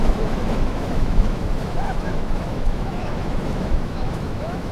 Top of Sniezka mountain - top
recorded on the top of Sniezka mountain. Hiding behind a small building in order to avoid heavy wind (wasn't able to avoid some clipping and distortion). Tourists walking around, man pulling an upset dog, tiny shards of snow hitting the recorder. (sony d-50)
22 January 2017